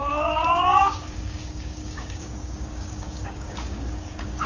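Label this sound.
dog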